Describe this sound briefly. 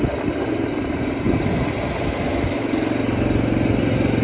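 An engine running steadily, its low note stepping up and down now and then, as machinery pulls a portable building onto a trailer.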